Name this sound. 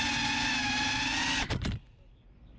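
drone motors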